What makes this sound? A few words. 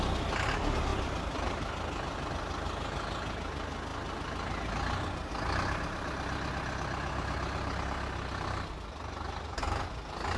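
tractor engine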